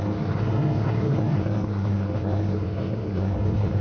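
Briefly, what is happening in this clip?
ATV engine running steadily while under way, a low hum under rough wind buffeting the microphone.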